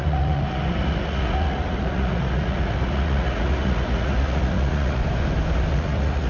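2018 L5P Duramax 6.6 L V8 turbo-diesel accelerating hard under full boost, heard from inside the cab with a steady low rumble and road noise. The exhaust manifold has been refitted after a broken stud let the number 7 cylinder leak past the gasket, and the squeal that leak caused is now gone.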